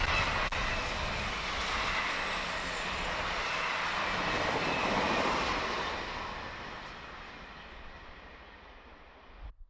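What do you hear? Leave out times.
Multi-car passenger train running past the platform.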